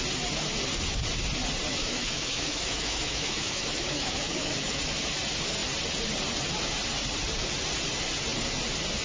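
High-pressure water jets from a CH-200 touchless car wash's spray arm hissing steadily as they rinse the foam off a car.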